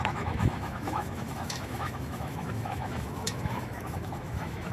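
A husky panting as it runs pulling a bicycle, tiring from the work, with a couple of sharp clicks.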